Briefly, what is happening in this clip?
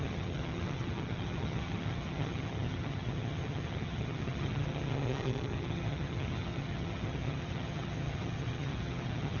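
Ferry under way at speed: the steady low drone of its engines mixed with the rush of the churning wake and wind across the open stern deck.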